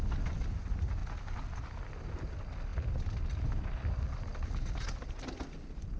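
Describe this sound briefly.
Wind buffeting a helmet-mounted camera's microphone as a Scott Genius full-suspension mountain bike descends dry, rocky dirt singletrack at speed. The steady low rumble of the wind is broken by irregular clicks and rattles from the bike and its tyres over rough ground.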